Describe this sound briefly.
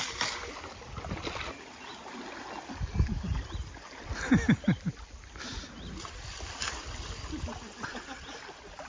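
River water splashing and sloshing as elephants are bathed in it, with a few sharper splashes.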